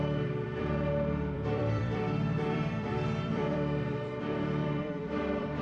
string concert of 5th class, most of them play an instrument only since a few months, but enjoy it quite a lot
(Sony PCM D50, Primo Em172)
24 January, ~17:00